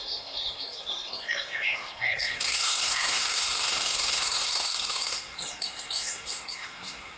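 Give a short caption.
Birds chirping and calling, a string of short chirps and quick trills at several pitches one after another.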